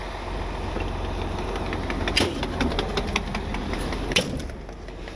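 Tow truck's engine idling as a steady low rumble, with a run of sharp metal clanks and clicks from about two and a half to four and a half seconds in as metal tools and hardware are handled.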